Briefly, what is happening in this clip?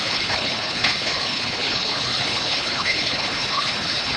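Steady machine hum of a factory floor with scattered short clicks and knocks.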